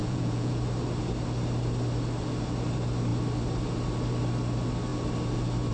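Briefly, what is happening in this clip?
Steady machinery drone: a strong low hum with a thin high whine over it.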